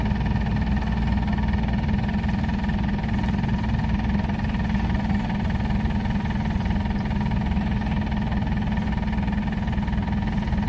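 Maxxi Bimo 102L rice combine harvester's diesel engine and threshing machinery running steadily under load while cutting rice. The sound drops out for a moment near the end.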